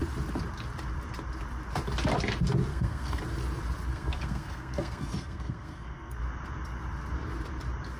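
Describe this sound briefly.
Gym chalk slabs crushed and crumbled between the hands.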